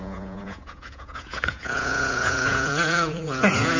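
A chihuahua howling in a high, wavering pitch from about two seconds in, with a man's lower voice howling along with it near the end.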